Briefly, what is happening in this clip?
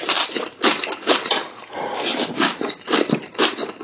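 Close-miked eating.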